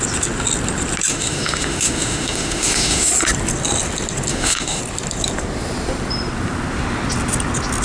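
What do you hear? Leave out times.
Light, irregular clicks and crinkling from a cardboard wind-powered walking robot, its paper parts and wooden-stick legs tapping on a wooden tabletop.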